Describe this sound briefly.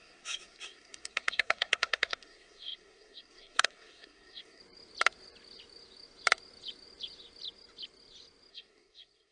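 White stork clattering its bill.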